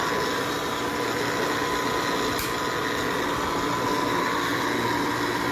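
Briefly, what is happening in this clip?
Electric pipe-threading machine running steadily with a constant whine, its die head cutting threads on 2½-inch steel IMC conduit.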